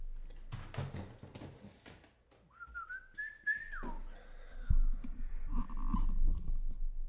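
A person whistles one short note of a bit over a second, rising slightly and then sliding down as it ends. From about five seconds in come louder low thumps and rumbling.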